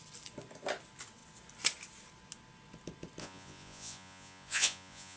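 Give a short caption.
Scattered light clicks and taps of craft tools and cardstock being handled: a tape runner, a pen-shaped tool and tweezers.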